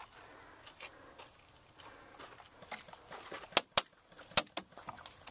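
An airsoft player moving with gear rattling and scuffing, and three sharp snaps about three and a half to four and a half seconds in.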